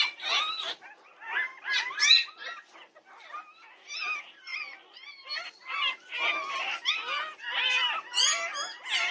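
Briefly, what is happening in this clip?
A litter of Norwegian Buhund puppies squealing and whining over one another in a high-pitched, nearly continuous chorus, with a couple of short lulls.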